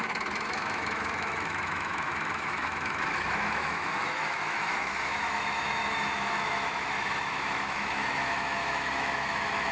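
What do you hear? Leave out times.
Farm tractor's diesel engine running hard under load as it tries to drag a trailer full of soil out of wet mud.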